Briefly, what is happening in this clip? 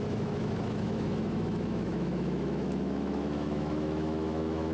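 Float plane's piston engine running loud and steady, heard from inside the cabin.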